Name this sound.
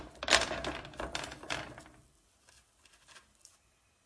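tapping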